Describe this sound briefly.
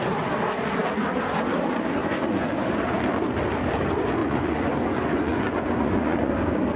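Jet noise from an F-16 fighter flying aerobatics overhead: a loud, steady jet rumble whose tone slowly sweeps up and down as the aircraft moves across the sky.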